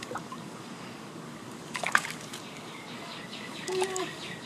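Swimming-pool water trickling and lapping faintly, with one short splash about two seconds in.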